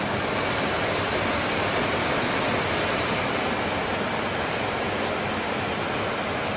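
Steady fan and compressor hum of an S&A RMFL-1000 water chiller running in a fiber laser's cabinet, just switched on with the Raycus RFL-C1500 laser source, with a faint high whine over it.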